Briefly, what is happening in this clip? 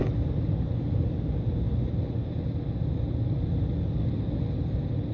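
Steady low rumble of background noise.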